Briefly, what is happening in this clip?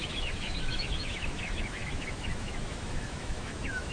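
Wild birds calling in the open, with quick chirps and rapid trills coming in bursts, over low wind noise.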